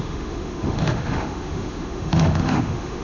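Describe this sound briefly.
A plastic pig nipple drinker with taped threads being screwed into a drilled hole in a plastic water tote with channel-lock pliers.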